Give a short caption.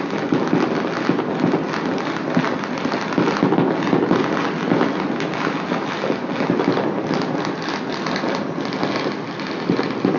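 Fireworks and firecrackers going off all over a city at once: a steady din of many overlapping bangs and crackles, with sharper, louder reports scattered irregularly throughout.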